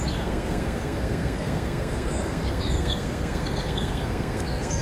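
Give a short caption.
River water flowing steadily over a cobble bed, an even, constant rush. Small birds chirp and sing in short, high calls on and off throughout.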